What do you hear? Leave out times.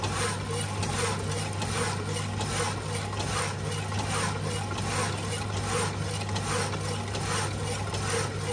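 Power hacksaw machine sawing through an iron bar under a water-coolant drip.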